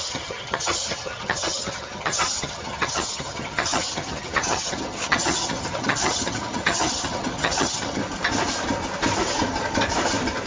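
Two small antique stationary steam engines running together off one boiler: rhythmic chuffs of exhaust steam, about one and a half a second, over a steady steam hiss, with light mechanical clicking from the running gear.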